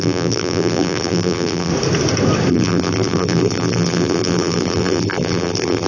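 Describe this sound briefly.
Underwater sound on a scuba dive.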